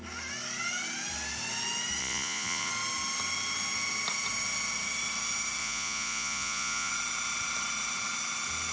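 Food processor motor starting up with a rising whine, then running at a steady high pitch as it grinds the falafel mixture.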